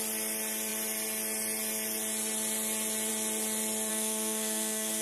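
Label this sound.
drone motor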